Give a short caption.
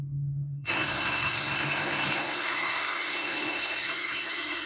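Cordless drill boring into a softwood beam.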